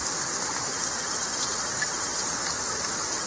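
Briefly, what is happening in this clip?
Rain falling into a shallow puddle, a steady patter with single drop impacts standing out here and there.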